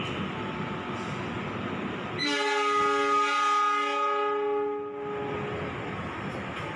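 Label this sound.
train horn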